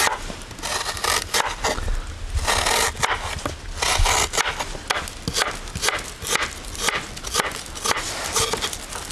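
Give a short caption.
Chef's knife chopping fresh ginger on a wooden cutting board.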